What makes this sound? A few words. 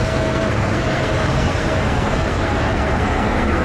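street traffic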